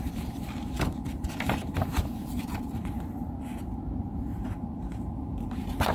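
Light clicks and rustles of a DVD case and its slide-out artwork being handled, with a sharper click near the end, over a faint steady background hum.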